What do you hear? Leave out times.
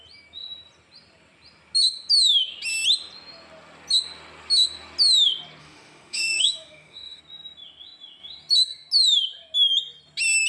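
Oriental magpie-robin (kacer) singing loud, varied phrases of sharp downward-sweeping whistles and chirps in rapid bursts.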